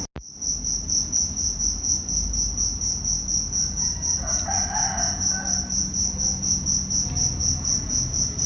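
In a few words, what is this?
insect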